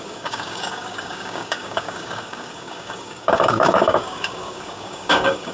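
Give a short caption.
Hot water poured into a foil ration pouch, a faint steady trickle.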